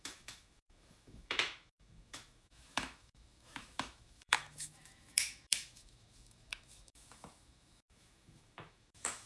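A person cracking her own joints: a string of sharp cracks and pops, about a dozen and a half, spaced irregularly and sometimes in pairs, with brief dead-silent breaks between takes. About halfway through, the pops come from knuckles and wrist being pressed.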